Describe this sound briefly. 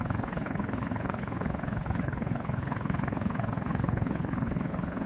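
Steady in-flight noise of helicopter rotor and turbine engines, from an H225M Caracal flying close by.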